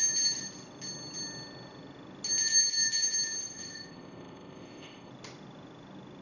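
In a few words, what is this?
altar bell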